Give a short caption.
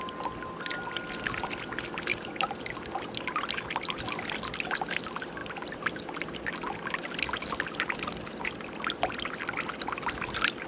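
Water trickling and pouring steadily in a birdbath fountain, dotted with many small sharp splashes as a chickadee bathes in the bowl.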